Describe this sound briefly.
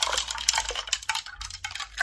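Orange Fanta poured from a paper fountain cup into a clear plastic cup.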